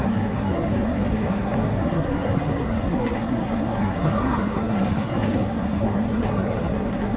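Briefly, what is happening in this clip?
Running sound of a JR Shikoku 2000-series diesel tilting railcar heard from on board: the diesel engine drones steadily under the rumble of the wheels on the rails.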